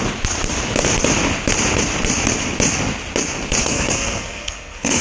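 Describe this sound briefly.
Kerala temple fireworks (vedikkettu).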